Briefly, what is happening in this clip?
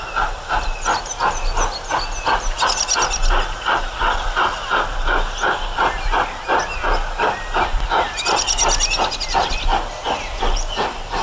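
LNER B1 class two-cylinder 4-6-0 steam locomotive No. 61341 working a train slowly up a grade, with a steady, even rhythm of exhaust beats and a hiss of steam.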